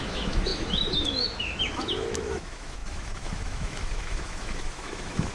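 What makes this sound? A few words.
pigeon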